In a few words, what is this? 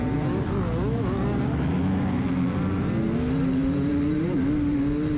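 motorcycle engines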